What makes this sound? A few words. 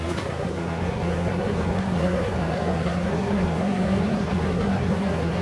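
vehicle engine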